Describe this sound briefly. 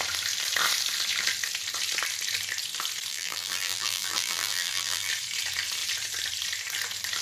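Whole mice frying in oil in a steel wok, a steady sizzle full of small crackles and pops.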